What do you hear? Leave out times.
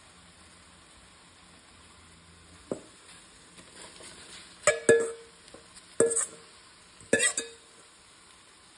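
Chopped garlic and scallions sizzling in a stainless steel pan cooked without oil, with a spatula scraping and clinking against the pan in two runs of quick strokes.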